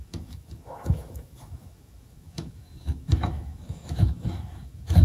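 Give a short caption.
Wrench and hands working the nut and washer off the grinding-wheel arbor of a 1940s Bridge Tool Company hand grinder.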